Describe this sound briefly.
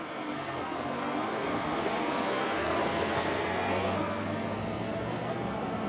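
City road traffic.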